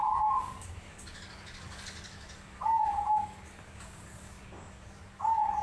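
Zebra dove (perkutut, black cemani variety) cooing: three short phrases, at the start, about three seconds in and near the end, each a quick stutter of notes running into a held note.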